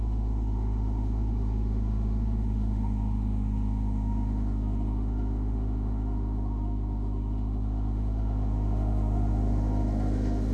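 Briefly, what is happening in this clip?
BMW M140i's 3.0-litre turbocharged straight-six idling steadily through an M Performance exhaust, heard close to the tailpipes.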